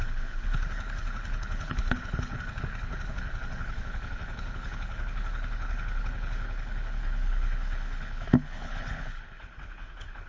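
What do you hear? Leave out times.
Long-tail boat's motor running steadily while the boat moves along, with a few short knocks.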